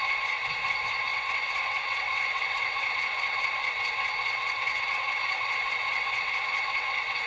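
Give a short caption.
Sound decoder of a Roco model of the SNCF BB 67349 diesel locomotive playing through its small onboard speaker.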